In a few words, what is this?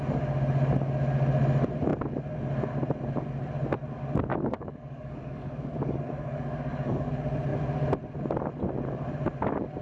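diesel engine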